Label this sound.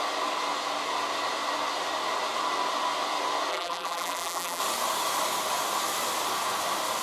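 dip tank agitator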